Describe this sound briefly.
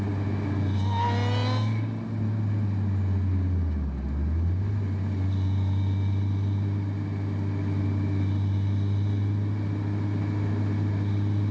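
Onboard sound of a motorcycle under way: the engine runs with a strong steady note that dips briefly a few times as the throttle is eased, over constant rushing noise.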